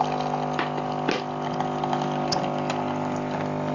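Master Coffee automatic espresso machine's pump humming steadily as coffee is brewed and pours into the cup, with a couple of light clicks about a second in.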